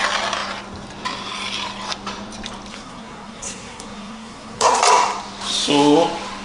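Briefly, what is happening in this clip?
A spoon stirring and scraping in a pot of rice and water, with clinks of utensil on pot.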